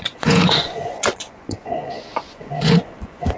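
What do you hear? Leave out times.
Scattered clicks and short rustling bursts from participants' open microphones on a video call.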